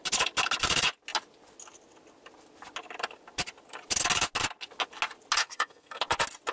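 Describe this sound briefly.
Workshop handling sounds: irregular clicks, knocks and scrapes of wooden boards, a pocket-hole jig and tools being picked up and set down on a workbench.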